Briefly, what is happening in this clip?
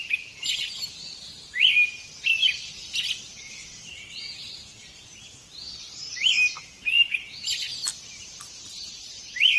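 Small songbirds chirping and singing.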